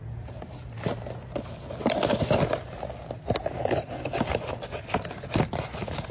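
Plastic clicks and knocks as a diesel fuel filter housing and its paper cartridge are handled and set down on grass, with rustling in between; the knocks come thickest about two seconds in.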